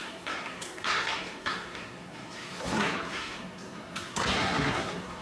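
Footsteps and furniture knocks in a classroom: four sharp steps about half a second apart, then two louder, drawn-out thuds, the loudest about four and a half seconds in.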